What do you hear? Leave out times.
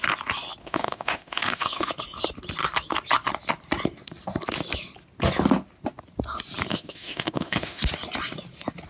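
Close crinkling, rustling and tearing of toy packaging, full of irregular small clicks and taps.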